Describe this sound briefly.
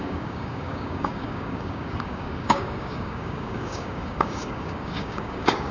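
Tennis ball being struck by rackets in play.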